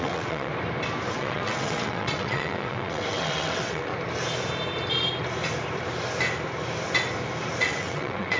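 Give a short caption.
Circuit boards and tools being handled on a workbench.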